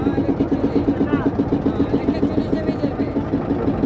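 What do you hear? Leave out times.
Small motorboat engine running steadily with a fast, even chugging pulse, driving the boat along the river.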